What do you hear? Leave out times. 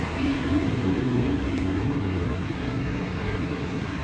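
City road traffic: cars and other vehicles passing close by, engines running in a steady rumble of traffic noise.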